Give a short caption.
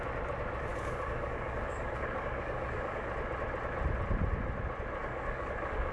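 Steady rumble of a steam train moving slowly.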